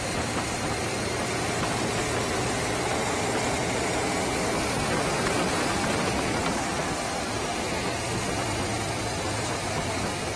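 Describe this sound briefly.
Motorcycle engine running under way, its note rising and dropping a few times with throttle and speed, under heavy wind rush on the microphone.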